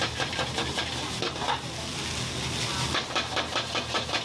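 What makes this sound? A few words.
wok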